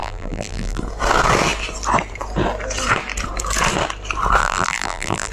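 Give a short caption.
Biting and chewing a block of frozen purple crushed ice, close to the microphone.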